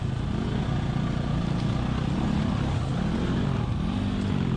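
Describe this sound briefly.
Husqvarna 300 two-stroke dirt bike engine riding single-track trail, its pitch repeatedly rising and falling as the throttle is worked over the rough ground, with the bike rattling over the dirt.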